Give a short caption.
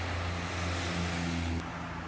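City bus driving, heard from inside the cabin: a steady low engine and road rumble.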